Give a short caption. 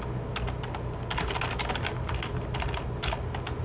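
Typing on a computer keyboard.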